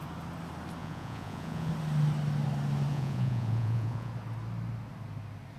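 A car passing on the street: engine hum and tyre noise swell to a peak about two seconds in, and the hum drops in pitch as it goes by.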